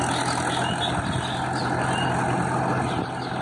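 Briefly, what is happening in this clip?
Mahindra tractor's diesel engine running steadily under load as the tractor works a flooded paddy field with its rear implement.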